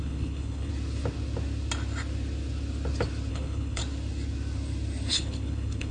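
Light clicks and taps of a thin clay blade touching down on the work surface as a sheet of polymer clay is trimmed around a small clay log, with two sharper taps near the end, over a steady low hum.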